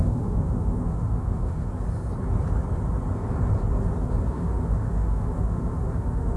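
A car driving at road speed, heard from inside the cabin: a steady low rumble of engine and tyre noise.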